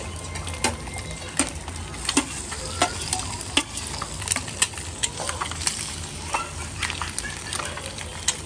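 Egg whites sizzling on a flat griddle pan, with many short light clicks and scrapes of a spoon and spatula against the plate and pan as the vegetable filling is spread on. A low steady hum runs underneath.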